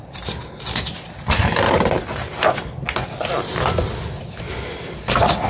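A page of a large picture book being turned by hand: paper rustling, with a few short handling noises as the book is moved and smoothed.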